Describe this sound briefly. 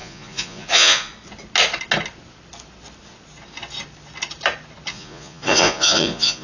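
Scattered metal clinks and knocks of electric motor parts and hand tools being handled on a wooden workbench.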